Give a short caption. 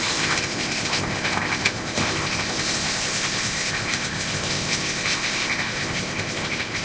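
Steady hiss and hum of a twin-wire submerged arc welding rig running on a column-and-boom, its two heads drawing over 500 amps each, with a couple of faint clicks.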